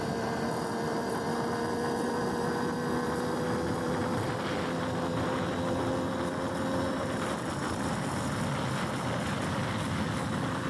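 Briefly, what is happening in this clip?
Small engine of a motorized bicycle running while riding.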